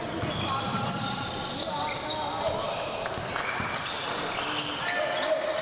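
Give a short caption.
Basketball game sounds in a large, echoing gym: the ball bouncing on the hardwood floor amid a steady mix of indistinct player and spectator voices.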